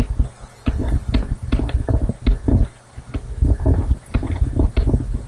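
Stylus tapping and scraping on a tablet during handwriting: a quick, irregular run of clicks with low thuds, easing briefly about halfway through.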